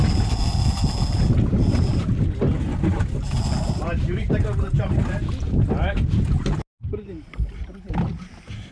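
Low rumble of a sport-fishing boat's engine with wind buffeting the microphone and indistinct voices. The sound drops out abruptly about three-quarters of the way through and returns quieter.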